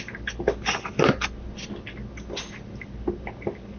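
A person chewing food with the mouth closed: a scatter of short, irregular wet clicks and small crunches, the loudest just over a second in, thinning out towards the end.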